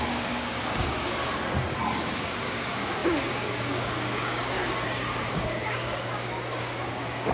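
Steady background din of a large indoor public hall, with a low hum running under it and a few soft low thumps.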